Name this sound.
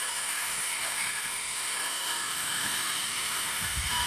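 circular saw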